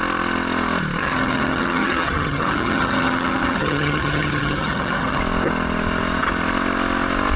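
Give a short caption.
Dirt bike engine heard from the rider's helmet, its pitch rising and falling as the throttle is opened and eased off.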